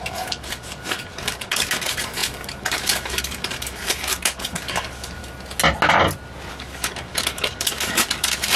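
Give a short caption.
Scissors cutting into a jewelry package, with the plastic and card packaging crinkling and clicking as the hair piece is freed. It is a string of small quick clicks and rustles.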